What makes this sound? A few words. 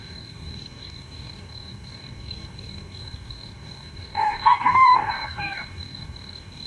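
rooster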